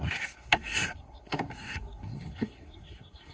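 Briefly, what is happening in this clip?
Draw knife shaving a black locust peg blank clamped in a shave horse.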